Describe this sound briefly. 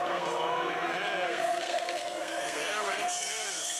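Haunted-maze soundtrack.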